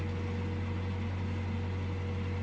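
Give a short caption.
A narrowboat's diesel engine running steadily under way, a low, even drone.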